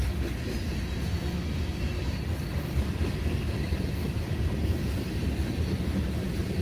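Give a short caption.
Grain train's covered hopper cars rolling past at speed, steel wheels running on the rails with a steady, even noise strongest in the low end.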